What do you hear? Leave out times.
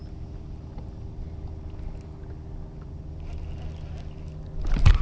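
Boat motor running with a steady hum.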